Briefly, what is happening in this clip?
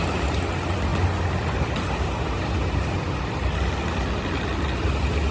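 Low, steady rumble of a JR Kyushu KiHa 200 diesel railcar and an 817 series electric train running away into the distance side by side.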